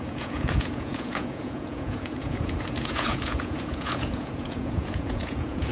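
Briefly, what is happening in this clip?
Cardboard wafer box and foil-wrapped wafer packs being handled: irregular rustling and crinkling of foil and card with light taps.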